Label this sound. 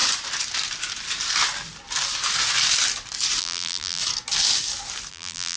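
parchment paper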